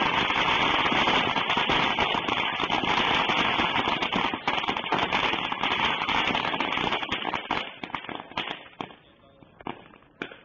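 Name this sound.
firecrackers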